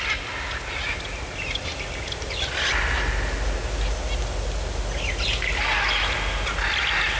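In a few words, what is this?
animal calls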